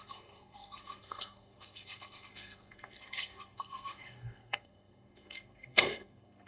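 Manual toothbrush scrubbing teeth in quick scratchy back-and-forth strokes, then a short loud noise near the end.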